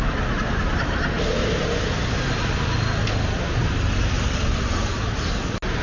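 City street traffic: a steady rumble of cars and other road vehicles, with a brief sudden cut-out in the sound near the end.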